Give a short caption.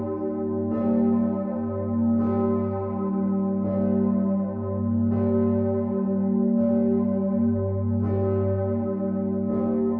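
Osanna.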